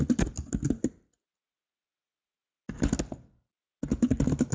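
Typing on a computer keyboard: rapid runs of key clicks that drop out to complete silence for almost two seconds, then a short burst and more fast typing near the end.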